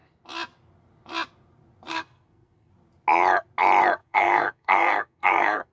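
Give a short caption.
A crow-family bird cawing just outside a vehicle window.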